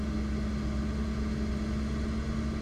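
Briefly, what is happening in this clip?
Valmet forwarder's diesel engine running steadily at working revs while its crane handles logs, the engine pitch dipping and recovering a little several times.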